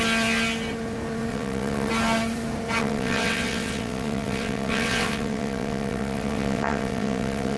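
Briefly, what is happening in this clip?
A woodshop machine's motor runs with a steady hum.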